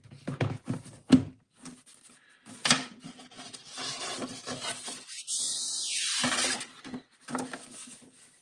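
Paper and card being handled: light taps and knocks of a card folder against a clamshell box. Near the middle comes a longer rubbing of paper sliding against card as a certificate is drawn from the folder.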